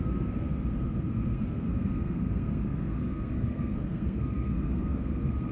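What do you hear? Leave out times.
Steady cabin noise of a jet airliner on its approach: a low rumble of engines and rushing air, with a high engine whine that slowly sinks in pitch.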